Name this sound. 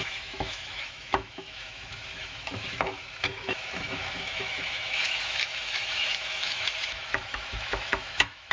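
frying pan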